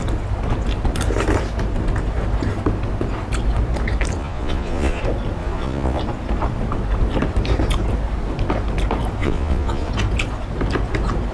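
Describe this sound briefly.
Close-miked chewing and biting of mouthfuls of spicy soup noodles, with many scattered sharp clicks and smacks.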